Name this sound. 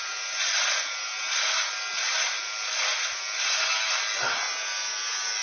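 electric trimmer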